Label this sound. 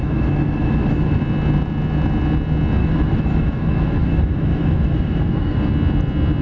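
jet engine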